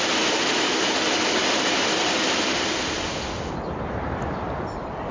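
Steady rushing hiss of a high-volume water jet from a Pierce Enforcer fire truck's pump pouring into a recirculation tank, the pump running at full power on test. The rush fades out about three and a half seconds in, leaving a quieter low rumble.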